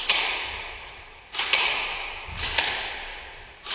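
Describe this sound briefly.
Squash rally.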